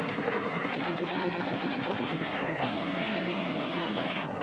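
UH-1 Huey helicopter in flight: a steady, fast chopping of its rotor blades over the engine noise.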